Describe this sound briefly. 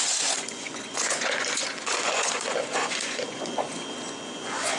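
Close-up crunching and crinkling of hard-shell tacos being bitten and chewed, with the paper wrapper crackling.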